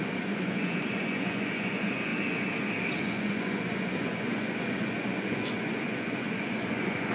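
Automatic car wash machinery, heard from inside the car's cabin: a steady mechanical hum and rush. The hum grows louder near the end.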